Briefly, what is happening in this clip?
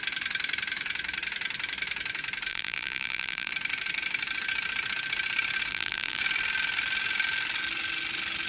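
Electromechanical six-digit counter of a vintage aircraft fatigue consumption indicator clicking rapidly and steadily as it steps forward under a pulsed test signal.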